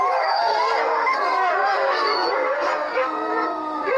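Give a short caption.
Grey wolf pack howling in chorus, several voices overlapping, each howl wavering and gliding in pitch.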